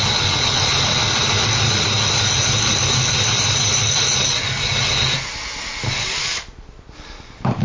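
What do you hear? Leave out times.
Cordless drill boring into the glass of an empty rum bottle.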